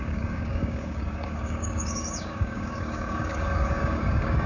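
Outboard motor running at low speed with a steady low rumble, as the boat moves a floating dock across the water. A bird chirps briefly about two seconds in.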